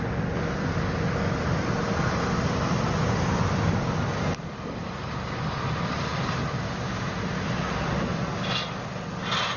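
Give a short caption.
Diesel semi trucks running, with a steady engine rumble.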